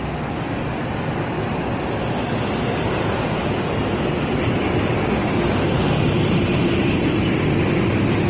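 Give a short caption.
Toll-road traffic.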